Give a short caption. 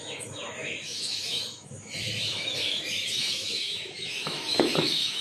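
Sparrows chirping over and over, with scattered short knocks and rustles.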